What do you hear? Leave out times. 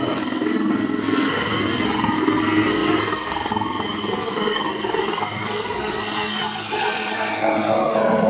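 HAL Dhruv helicopter's twin turbine engines and main rotor running at close range, a steady turbine whine over the rotor drone, as it lifts off and hovers.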